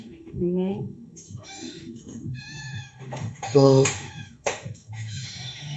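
About four high-pitched, wavering drawn-out calls, the loudest about four seconds in, with light clicks of spoons and forks on plates.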